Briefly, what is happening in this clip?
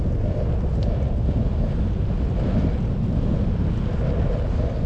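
Wind rushing over the microphone of a camera riding on a moving bicycle: a loud, steady low rumble.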